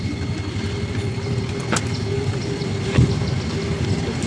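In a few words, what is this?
ambience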